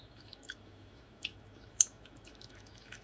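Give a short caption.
Close-up chewing and mouth sounds of someone eating chicken by hand, with scattered small clicks.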